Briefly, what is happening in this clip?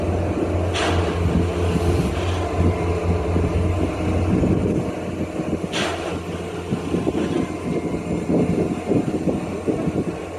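Multiple tie tamper working: its diesel engine runs with a steady low drone while the tamping units vibrate and rattle into the ballast.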